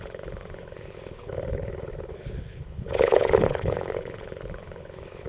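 A cheetah vocalising with a rough, pulsed rasp. It is loudest in two stretches about four seconds apart, one at the start and one about three and a half seconds in, with a lower steady rumble between them.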